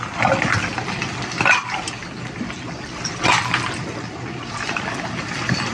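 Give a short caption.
Ice water sloshing in a chest-freezer ice bath as a person shifts and settles lower in it, with about five sharp clicks of ice knocking.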